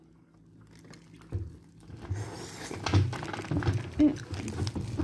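Plastic-glove rustling and crinkling with handling knocks close to the microphone, starting about one and a half seconds in after a near-quiet moment.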